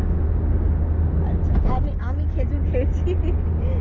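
Steady low rumble of road and engine noise inside a moving car's cabin, with women's voices chatting over it.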